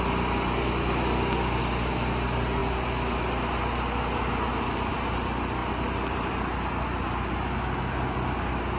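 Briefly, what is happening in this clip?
Steady low hum of an idling engine.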